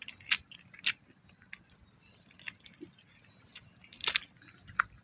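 Green mussel shells clicking and scraping against one another and the rock as a hand pulls them from the cluster: scattered short sharp clacks, the loudest about three and a half seconds in.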